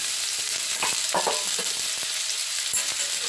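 Sliced onions sizzling in hot oil in a stainless steel skillet, a steady frying hiss, with a few light knocks and clinks, one at the start and others about a second and a half and two and a half seconds in.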